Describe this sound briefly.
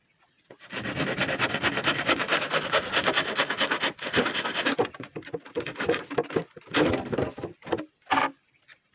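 Handsaw cutting through a green bamboo pole.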